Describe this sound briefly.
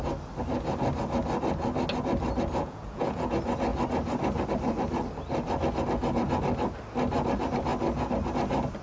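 A bare hacksaw blade, tape wrapped on as a handle, sawing back and forth through a rusted metal transmission cooler line in short, rapid strokes.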